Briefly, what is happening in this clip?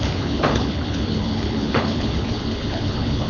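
Metal ladle scooping through simmering soup in a steel pot, clinking sharply against the pot about half a dozen times at uneven intervals, over a steady background hiss.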